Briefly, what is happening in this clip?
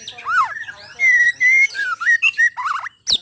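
Male white-rumped shama singing: quick phrases of loud fluty whistles and notes sliding up and down, broken by short pauses.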